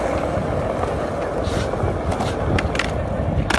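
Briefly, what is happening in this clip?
Skateboard wheels rolling over concrete, a steady rumble, with sharp clacks of the board now and then. It starts after a moment of silence.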